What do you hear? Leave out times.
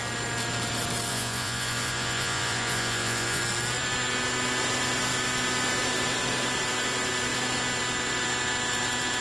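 The electric pusher motor and propeller of an FX-79 Buffalo flying-wing RC plane, heard from its onboard camera.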